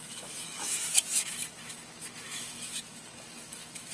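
Hands handling a SCCY CPX-2T pistol: faint rubbing of skin on the polymer frame and steel slide, with a few short scrapes about a second in.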